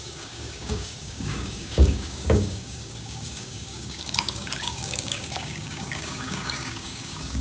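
Water trickling and bubbling down a bathtub drain, with two short soft knocks about one and a half seconds in and faint crackly fizzing in the middle.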